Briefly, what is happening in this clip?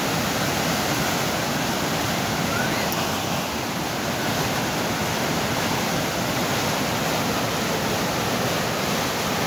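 Torrent of water gushing from a barrage outlet and crashing over boulders into a rocky river: a steady, loud rush.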